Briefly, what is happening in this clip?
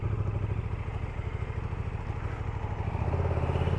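KTM 1290 Super Duke GT's V-twin engine running at low revs while the motorcycle is ridden slowly.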